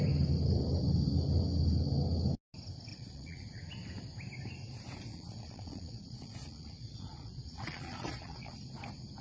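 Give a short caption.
Insects droning steadily in a rubber plantation, one continuous high-pitched buzz.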